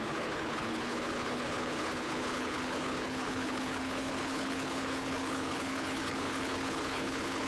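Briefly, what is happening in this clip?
Waverunner (personal watercraft) engine running under way.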